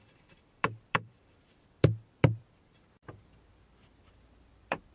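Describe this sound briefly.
Wooden poles knocking together as they are laid and tapped into place on a pole floor, in quick runs of several sharp knocks with pauses between.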